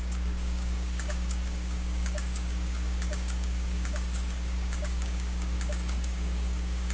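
Computer keyboard keys being pressed one at a time, faint, about once a second, stepping from point to point, over a steady low hum.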